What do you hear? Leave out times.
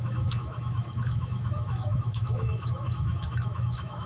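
Scattered small clicks and crinkles of a leaf-wrapped budbud (sticky rice cake) being peeled open and eaten close to the microphone, over a steady low hum.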